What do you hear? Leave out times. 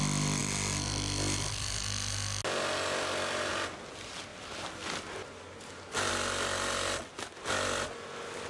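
Electric fabric-cutting machine with a vertical blade running steadily as it cuts through tent fabric.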